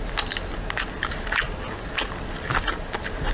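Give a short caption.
Close-up chewing and crunching of crispy fried chicken.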